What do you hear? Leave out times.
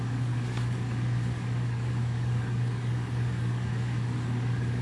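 Steady low mechanical hum, like a room fan, runs throughout.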